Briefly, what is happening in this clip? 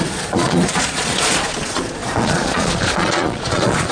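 Weeds and brush rustling and snapping as they are pulled and torn away by hand, a dense, uneven run of crackles and rustles.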